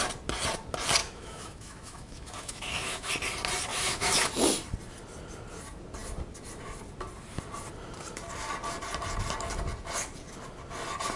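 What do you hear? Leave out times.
Small piece of sandpaper rubbed by hand along the edge of a guitar body's binding, rounding it over slightly.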